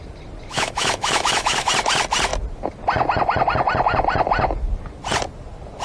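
Airsoft electric rifle (AEG) firing: a rapid string of about a dozen shots, then a longer full-auto burst with the gearbox whirring under the shots, then a few single shots spaced under a second apart.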